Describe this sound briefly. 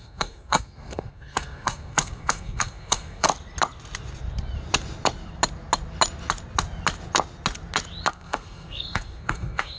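Small carving axe chopping a cherry-wood spoon blank held upright on a chopping stump.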